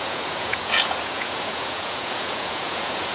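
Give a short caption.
Crickets chirping steadily in the background.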